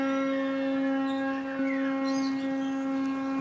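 A steady, even-pitched hum with a stack of overtones.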